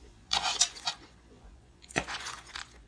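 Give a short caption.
Close-miked mouth sounds of chewing and crunching, with a plastic water bottle handled and drunk from.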